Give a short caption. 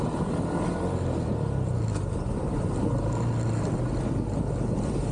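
Motorbike engine running steadily while riding, its low hum drifting slightly in pitch, over road and wind noise.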